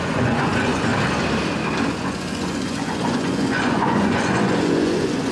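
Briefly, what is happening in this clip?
Komatsu PC200 hydraulic excavator's diesel engine running steadily while its bucket digs and scrapes through packed soil, rock and old paving, with repeated knocks and scrapes throughout.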